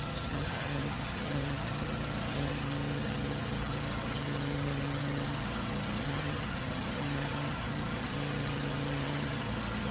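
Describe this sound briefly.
Honda GCV190 single-cylinder four-stroke engine on a pressure washer being pull-started on choke.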